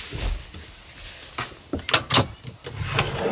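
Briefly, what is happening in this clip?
Handling noises.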